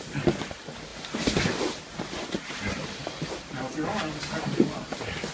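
Jiu-jitsu grappling on a mat: gi cloth rustling and bodies scuffing and bumping against the mat in several sharp knocks, with breathing and low grunts from the grapplers.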